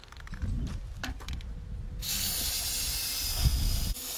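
Aerosol spray-paint can rattling with short clicks at first. From about two seconds in it gives a steady hiss as paint is sprayed onto the water in a bucket.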